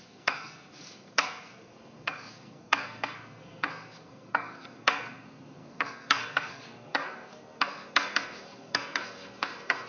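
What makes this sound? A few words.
writing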